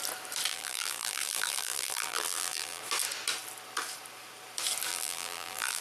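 A fork stirring spaghetti in sauce inside a divided meal tray, with irregular sharp clicks and scrapes as the fork knocks the tray, pausing briefly about four seconds in.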